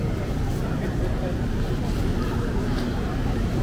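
Busy city street ambience: a steady low rumble with the indistinct voices of people around.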